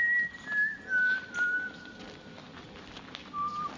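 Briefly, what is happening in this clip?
A person whistling a slow tune, phrase after phrase with short pauses, the notes stepping up and down with a slight wobble.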